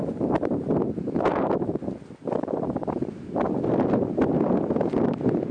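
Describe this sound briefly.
Wind buffeting the microphone in uneven gusts.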